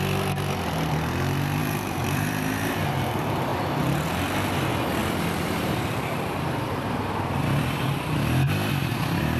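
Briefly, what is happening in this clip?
Small engine of a child's quad ATV running and revving up and down as it is ridden.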